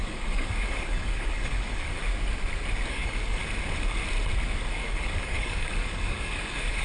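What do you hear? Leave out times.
El Toro sailing dinghy moving through the water: water washing and splashing along the hull, with a low wind rumble. A few sharp knocks from the boat.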